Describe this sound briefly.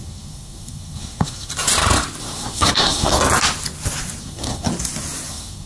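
A single page of a large art album turned over by hand.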